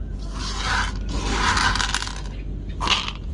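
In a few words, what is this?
coffee beans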